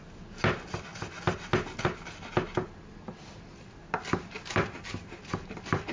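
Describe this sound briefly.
Chef's knife finely chopping fresh mint leaves on a wooden cutting board.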